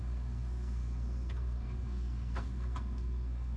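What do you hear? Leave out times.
Excavator engine running steadily under working load, heard from inside the cab.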